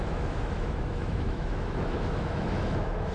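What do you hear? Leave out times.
Passenger ship's engine running steadily under way, with water rushing along the hull and wind on the microphone.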